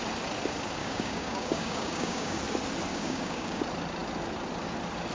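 A car driving slowly along a city street, a steady low rumble with traffic hiss. Footsteps on paving stones tick about twice a second.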